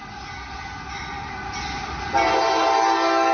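Freight train's diesel locomotive approaching and passing close on the near track, sounding its horn over the rising rumble of engine and wheels. The steady horn chord gets much louder about two and a half seconds in, as the locomotive draws level.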